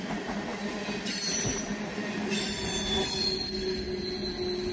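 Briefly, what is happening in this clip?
A freight train of loaded tank cars rolling past close by, with a steady rumble of steel wheels on rail. High-pitched wheel squeals come and go several times.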